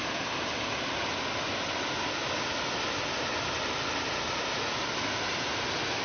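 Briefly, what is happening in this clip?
Steady rush of falling water from a wide river waterfall.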